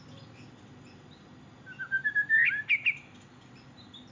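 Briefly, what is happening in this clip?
White-rumped shama (murai batu) singing in an agitated, aroused state.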